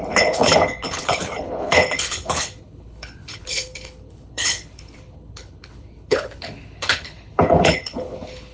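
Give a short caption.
Metal screw bands and flat lids being taken off quart-size glass Ball mason jars: a run of irregular sharp clinks and clatters of metal against glass, some ringing briefly.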